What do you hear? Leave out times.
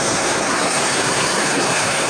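Steady rush of water from a waterfall pouring over rocks.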